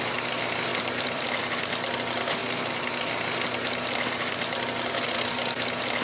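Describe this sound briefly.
Panel switch's General Electric AC/DC duplex motor running and driving the frame's shafts.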